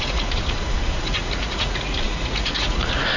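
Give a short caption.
Computer keyboard typing: faint, scattered keystrokes in short runs as numbers are entered.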